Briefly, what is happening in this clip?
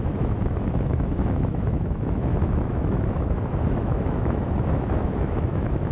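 A car driving along a gravel road: steady wind noise on the microphone over the low noise of tyres on gravel.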